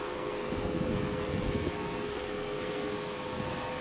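A steady mechanical hum with a constant droning tone, like a fan or air-conditioning unit running, with a short low rumble about a second in.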